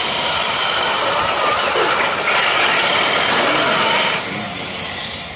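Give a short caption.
RC crawler trucks driving through shallow snowmelt water, their small electric motors and gears whining over the hiss of splashing water.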